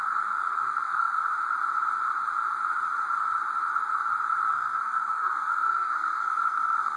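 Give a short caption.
Dense chorus of Brood II periodical cicadas: a steady, unbroken drone of many insects calling at once, holding one pitch throughout.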